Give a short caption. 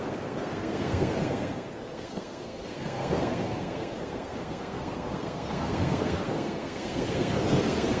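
Cockpit noise of a single-engine Cessna climbing out after takeoff.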